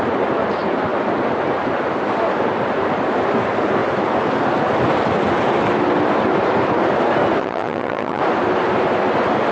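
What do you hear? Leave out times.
Sea surf washing against a breakwater of concrete blocks.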